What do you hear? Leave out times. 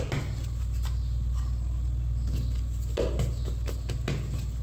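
Hands pressing and patting balls of soft bread dough flat on a floured stone countertop: irregular soft taps and knocks, often in quick clusters of several. A steady low hum runs underneath.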